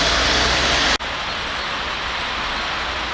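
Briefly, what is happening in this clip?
Steady vehicle and engine noise.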